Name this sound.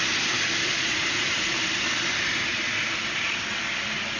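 running water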